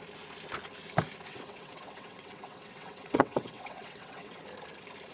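A few sharp knocks in the boat as a walleye is landed and handled: two about half a second in and a louder pair about three seconds in. Steady trickling water with a faint hum underneath.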